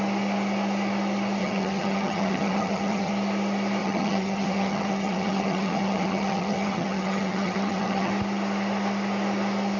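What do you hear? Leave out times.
Water running from an automatic sink faucet over a hand.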